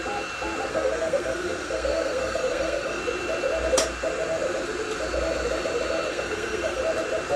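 Two Trees Sapphire Plus 3D printer running Klipper while printing at 130 mm/s: its stepper motors whine in short tones that jump quickly from pitch to pitch as the print head changes direction, over a steady cooling-fan hiss. A single sharp click comes about four seconds in.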